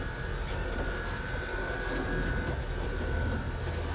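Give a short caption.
Boat engine running under a trawl winch hauling in the trawl cables on its drums: a low rumble with a steady high whine.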